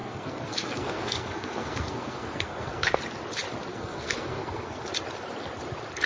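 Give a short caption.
Steady rushing noise of flowing floodwater and wind.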